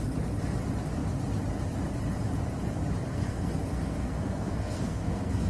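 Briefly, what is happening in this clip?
Steady low rumble of a locomotive, heard from inside its cab while it moves, with a few faint clicks over it.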